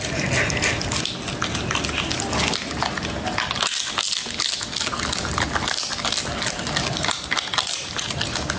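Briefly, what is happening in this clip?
Chocolate Labrador chewing and crunching grilled shark fillet, a dense run of wet, crackling chewing clicks, with licking and nosing at the plate.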